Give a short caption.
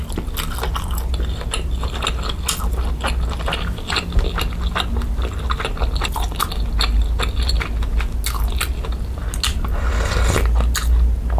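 Close-miked mouth sounds of eating budae jjigae: soft chewing of ham and ramen noodles with many small wet clicks.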